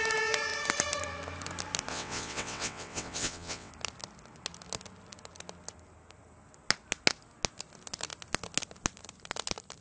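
A burning garden shed crackling and popping, with many irregular sharp cracks. A two-tone emergency-vehicle siren fades out in the first second or so and sounds again near the end.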